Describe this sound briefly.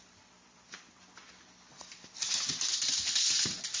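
A Pekingese's toenails clicking and scrabbling on a hardwood floor in quick, irregular taps as it dances excitedly.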